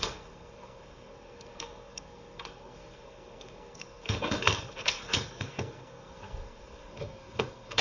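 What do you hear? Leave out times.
Clicks and light metallic rattles from hands handling the sheet-metal daughter-card cage and the plastic memory-module latch inside a Dell PowerEdge 2850 server. They come in irregular clusters.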